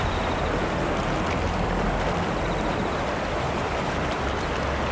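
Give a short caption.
Small waves washing against a rocky shore, a steady wash that swells a little now and then, with wind rumbling on the microphone.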